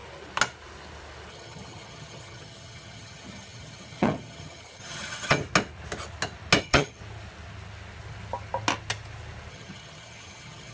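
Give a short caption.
Onion, garlic and crab paste sizzling in a wok over a gas burner.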